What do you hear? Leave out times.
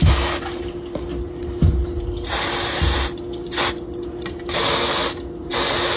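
Aerosol can of penetrating lubricant sprayed through its straw in about six short hissing bursts.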